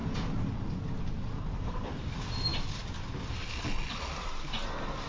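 Train running slowly, heard from inside the carriage: a steady low rumble with scattered light knocks and clicks, and a brief high squeak near the middle.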